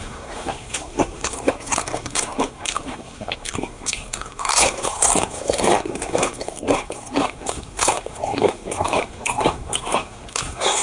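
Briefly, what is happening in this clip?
Crisp papad being bitten and chewed close to a clip-on microphone, with rapid crackly crunches.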